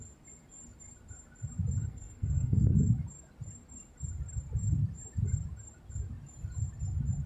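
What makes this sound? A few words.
scratch-off ticket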